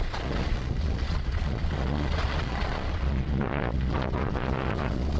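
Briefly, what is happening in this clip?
Wind buffeting the camera microphone on a skier's fast descent, a constant low rumble. Over it, skis hiss and scrape on groomed snow in swells that rise and fall with the turns.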